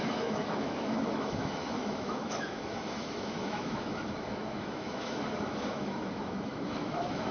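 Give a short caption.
A GB Railfreight Class 66 diesel locomotive.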